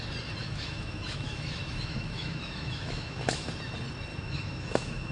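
Outdoor background noise: a steady low rumble under a thin, steady high-pitched tone, with two sharp clicks, one about three and a half seconds in and one about five seconds in.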